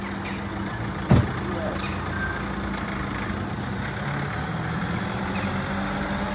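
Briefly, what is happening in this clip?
Renault Master 2.3 dCi box van's four-cylinder turbodiesel engine running as the van is driven slowly around, a steady low hum. Two thumps stand out.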